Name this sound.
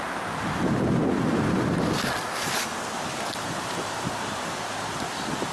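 golf shot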